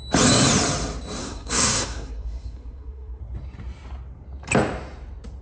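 Cordless power driver running in two short bursts, spinning out the last bolt of a door airbag module, followed by a single sharp click near the end.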